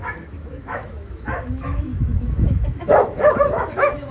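Puppies giving short, high-pitched calls. The calls are spread out at first and come quickly one after another near the end.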